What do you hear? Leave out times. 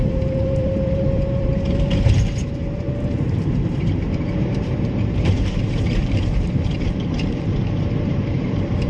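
A car driving in traffic: steady tyre and engine noise.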